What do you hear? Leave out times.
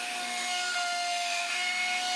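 Bosch Colt trim router on a CNC machine milling a bamboo board with a two-flute bit: a steady high motor whine over the rasp of cutting, its pitch wavering as the bit moves through the wood. Lower tones from the machine's stepper motors change in steps underneath.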